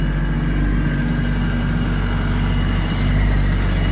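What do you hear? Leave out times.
Kubota LX2610 compact tractor's three-cylinder diesel engine running as the tractor drives in, with a faint high whine on top.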